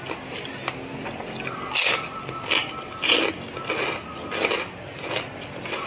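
A crisp bite into a piece of Thai pork crackling (kaep mu), loudest about one and a half seconds in, then several crunchy chews at a steady pace.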